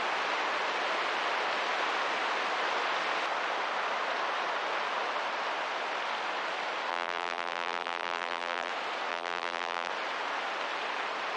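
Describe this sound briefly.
Steady rain hiss, even and unbroken, growing slightly quieter over the stretch.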